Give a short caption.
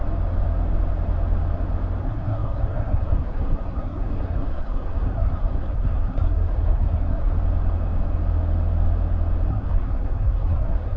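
Bristell light aircraft's piston engine and propeller droning steadily, heard inside the cockpit.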